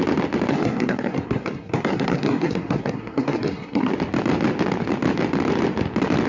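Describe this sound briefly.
Aerial fireworks going off in a dense, continuous barrage.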